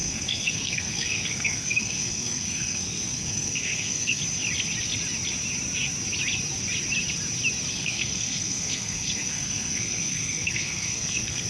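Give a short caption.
Bush ambience: a steady high-pitched insect drone, with many short bird chirps and calls scattered over it.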